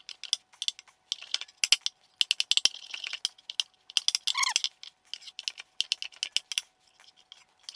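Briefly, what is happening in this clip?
Chef's knife dicing cooked beef tongue on a wooden cutting board: quick, irregular runs of light knife taps against the board, with short pauses between runs.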